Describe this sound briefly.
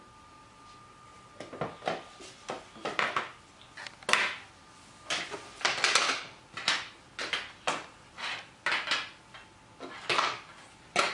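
Plastic mandoline slicer and its blade inserts being handled: irregular clicks, clacks and knocks of hard plastic parts against each other and the wooden table, sometimes in quick clusters.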